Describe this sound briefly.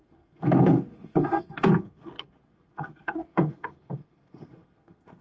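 Irregular knocks, clunks and rattles of metal and plastic as a car jack is worked loose from its place beside the battery in a van's engine bay.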